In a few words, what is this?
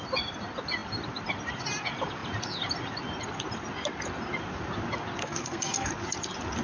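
birds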